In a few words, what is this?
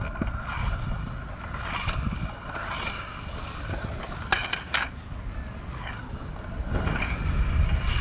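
scooter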